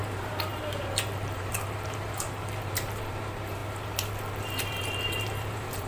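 Fingers mixing rice with dal on a steel plate: faint, wet squishing with small scattered clicks, over a steady low hum.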